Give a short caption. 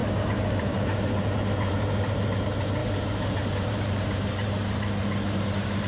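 Rice combine harvester engine running steadily at close range: a loud, even engine sound with a strong low hum.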